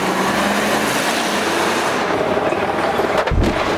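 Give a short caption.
A car driving up the street with its engine running.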